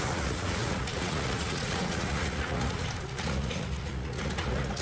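Excavator demolishing a thatched timber pavilion: dense crackling and crunching of breaking wood and thatch over the low, steady running of the machine's engine.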